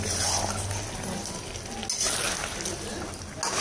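Mutton pieces coated in ginger-garlic paste sizzling in oil in a metal kadai while a metal spatula stirs them, scraping across the pan, with sharp clinks of the spatula against the pan about one and a half seconds in and again near the end.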